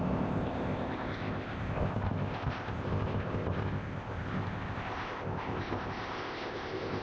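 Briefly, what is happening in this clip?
Wind rushing over a camera microphone at downhill longboarding speed, mixed with the steady roll of longboard wheels on asphalt.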